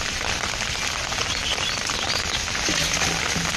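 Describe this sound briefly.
Steady rain falling on river water: a dense, even patter of drops.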